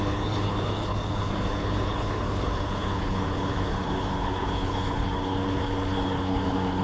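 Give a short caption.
Side-by-side UTV engine running at a steady pace, heard from on board.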